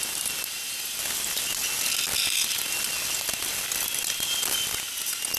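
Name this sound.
handling noise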